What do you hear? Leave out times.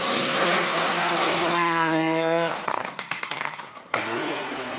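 Rally cars at full throttle on a gravel stage, one after another: engines revving high and dropping sharply with each gear change and lift. The sound cuts abruptly between passes several times.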